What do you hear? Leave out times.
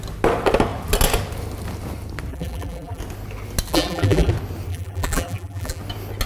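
Scattered clinks and knocks of metal utensils on stainless steel pans and bowls, as butter is spooned into a frying pan and cooked potatoes are pressed through a potato ricer.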